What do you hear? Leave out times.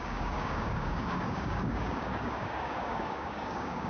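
Street traffic passing, a steady wash of road noise.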